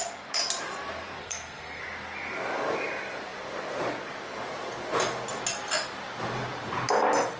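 Light clinks of a metal spoon and small glass spice jars against each other and a ceramic bowl as spices are spooned out: a few sharp clinks near the start and a few more past the middle.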